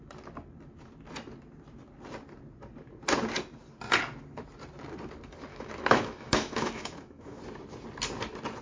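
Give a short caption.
Hands handling a toy box and its clear plastic blister tray.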